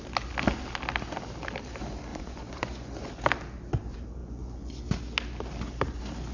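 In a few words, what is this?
powder crushing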